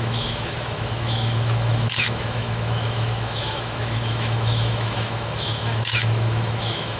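Two camera shutter clicks about four seconds apart, over a steady low hum.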